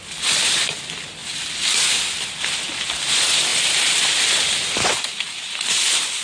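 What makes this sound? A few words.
leaves rustling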